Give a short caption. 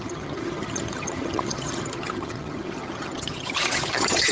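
Gentle water lapping on a calm sea.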